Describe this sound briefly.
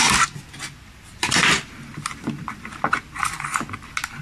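Handling noises from a Sherline lathe's motor speed-control box being taken apart: scattered sharp clicks and knocks of the housing, with short rustles and the tearing of a paper strip being peeled off.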